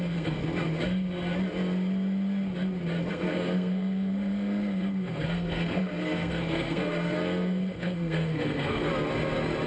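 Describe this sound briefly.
Škoda Fabia R2 rally car's four-cylinder engine at full effort, heard from inside the cabin, its pitch held high and stepping down and climbing back several times as it is driven hard along a stage, with road and tyre noise underneath.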